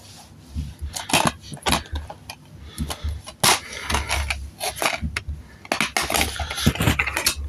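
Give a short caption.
Handling noise from a plastic Blu-ray case: irregular sharp clicks, snaps and knocks with fumbling in between.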